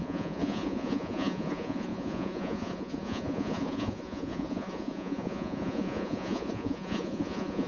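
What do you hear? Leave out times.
Canyon Lux Trail cross-country mountain bike ridden along a forest singletrack: a steady rush of tyre and wind noise with a few sharp knocks and rattles from the bike over bumps.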